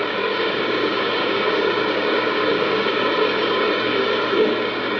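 Steady loud hiss like static, with a buzzing hum running through it.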